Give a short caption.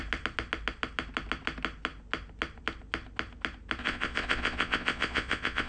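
Continuous typing on an Owlabs Jelly Epoch mechanical keyboard with an aluminium plate and full foam, fitted with lubed, broken-in Hyperglide MX Black linear switches and MT3 PBT keycaps.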